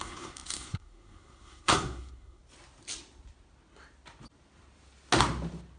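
Thick stretchy slime slapped down onto a tabletop: two soft thuds about three and a half seconds apart as a large sheet of it is lifted and dropped to trap air into a big bubble, with faint squishing between.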